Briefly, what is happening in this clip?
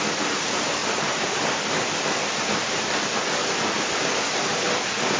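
Small waterfall pouring into a rocky pool.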